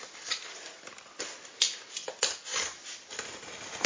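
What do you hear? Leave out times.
A small box cutter slicing through tape along the seam of a cardboard box.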